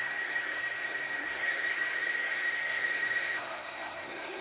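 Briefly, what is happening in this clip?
Handheld hair dryer blowing steadily with a thin whine.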